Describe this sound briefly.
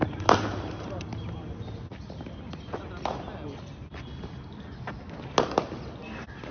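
Cricket ball hitting the bat and the pitch.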